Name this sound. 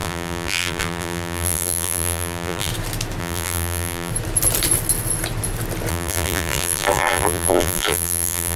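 bag chain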